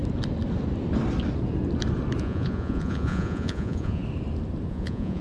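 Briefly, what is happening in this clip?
Steady low outdoor rumble, with scattered sharp clicks and small taps as hands work a lure's hook free from a caught fish's mouth.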